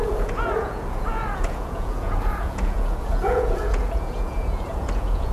Saléchan, France - Saléchan début 2015
Mountain atmosphere, goats' bells, crows, dog barking and remote cars passing by.